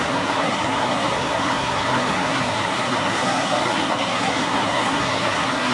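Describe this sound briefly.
Heavy diesel truck engine, likely a fire engine at the scene, running steadily at idle.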